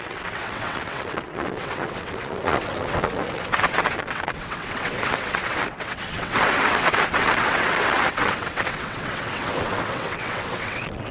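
Wind buffeting an action camera's microphone at downhill skiing speed, mixed with the hiss and scrape of skis on snow. The rushing noise surges in waves and is loudest around the middle.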